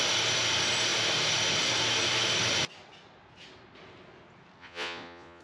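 Electric drill running with a hole saw cutting through the steel wall of a drum, a loud steady whine that cuts off suddenly about two and a half seconds in. After it come a few light handling knocks.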